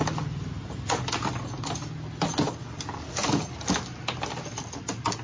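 Foosball table in play: plastic players striking the ball and the steel rods clacking, an irregular string of sharp knocks, the loudest a little over halfway. A steady low hum sits underneath and fades out about halfway.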